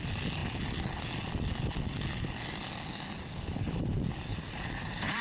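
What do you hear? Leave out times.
Battery-powered Husqvarna top-handle chainsaw cutting in short bursts, its motor whine starting and stopping abruptly with no idle between cuts.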